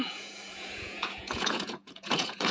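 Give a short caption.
Tri-ang OO-gauge model locomotive running on track, its small electric motor whirring in short bursts with clicks.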